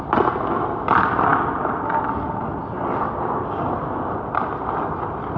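Ice hockey stick and puck impacts: three sharp cracks, one just after the start, one about a second in and one near the end, over a steady scrape of skate blades on ice.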